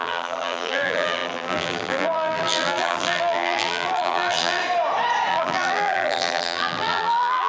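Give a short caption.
Basketball being dribbled on an indoor court during a game, with sneakers squeaking on the floor and voices around the hall.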